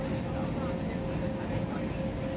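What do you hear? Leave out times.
Steady cabin noise of an Airbus A320-family airliner on approach: a constant rumble of engines and airflow with a steady mid-pitched hum running through it. Faint passenger chatter mixes in underneath.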